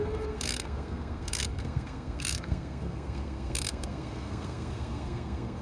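Ratchet wrench clicking in short, irregular bursts as it tightens the nut on a car battery's positive terminal clamp.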